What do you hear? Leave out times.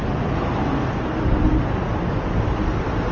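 City road traffic: a steady rumble of passing vehicles.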